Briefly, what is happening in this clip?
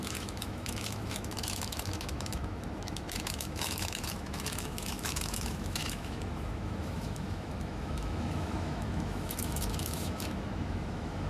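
Small irregular clicks, taps and scrapes of hard sugar-coated chocolate candies and plastic candy tubes being handled and set down on a tabletop, with a few short rustling bursts, over a steady low hum.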